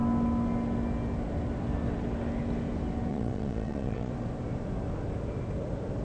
On the center of Copenhagen, distant sound of the bells, ringing 9AM. The courthouse walls make a curious reverberation.
18 April, 09:00